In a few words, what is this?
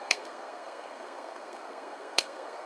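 knock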